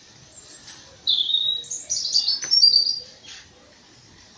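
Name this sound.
songbird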